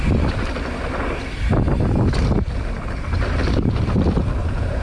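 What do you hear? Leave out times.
Mountain bike riding down a dirt jump trail, heard on a GoPro action camera: steady wind rush on the microphone with tyre rumble.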